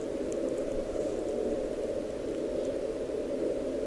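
Elecraft K3 receiver audio on the 40-meter band: steady band-noise hiss through a narrow CW filter, muffled with the highs cut off, and no Morse signal keying, a gap between transmissions.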